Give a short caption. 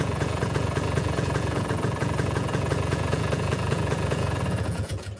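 Vespa two-stroke engine with a Polini 221 cylinder kit running.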